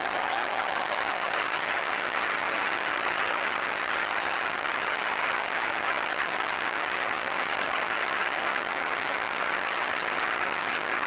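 A church congregation applauding: a long, steady round of clapping.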